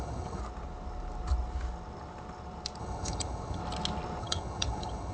Sound effects > Objects / House appliances
FOLYProp-Blue Snowball Microphone, MCU Ink Cap, Open, Close Nicholas Judy TDC
An ink cap opening and closing.